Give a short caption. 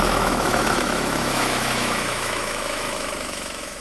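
Old bench grinder with a steel plate bolted off-centre on its shaft, running as a concrete vibrator: a loud, steady hum as the unbalanced weight shakes a mould of wet concrete to drive out the air.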